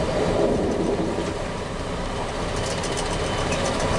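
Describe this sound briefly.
Amtrak passenger train in motion, heard from inside the car: a steady rumble of wheels on the rails, with a few sharp clicks scattered through it.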